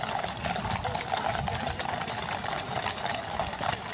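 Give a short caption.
Many horses' hooves clip-clopping at a walk on a brick-paved road, a dense irregular clatter.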